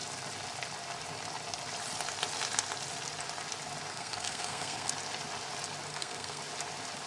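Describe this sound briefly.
Potato and sabudana fritters deep-frying in hot ghee in a kadhai: a steady sizzle full of fine crackles.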